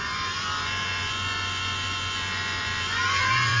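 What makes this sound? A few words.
electric motor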